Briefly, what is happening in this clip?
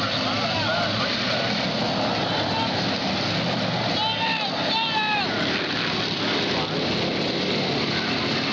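Motor vehicle engines running, with people's voices over them.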